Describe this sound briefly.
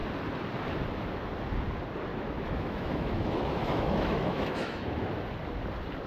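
Surf breaking and washing over the rocks at the foot of a jetty, rising and falling as each wave comes in.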